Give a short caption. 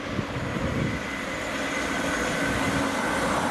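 Electric express train passing at speed.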